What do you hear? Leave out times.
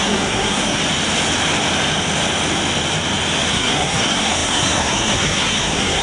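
Convair CV-580's Allison 501 turboprop engines running at taxi idle: a steady high turbine whine over the even drone of the propellers, unchanging throughout.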